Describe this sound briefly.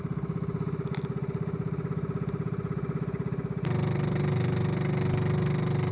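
Outrigger fishing boat's engine running with a fast, even pulsing beat.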